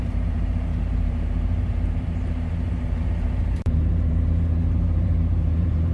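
John Deere 7520 tractor's diesel engine idling steadily with a low hum while it warms up on a cold morning. About three and a half seconds in, after a brief dropout, the engine hum carries on slightly louder and steadier as the tractor drives along, heard from inside the cab.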